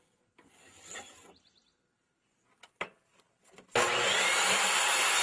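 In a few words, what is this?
table saw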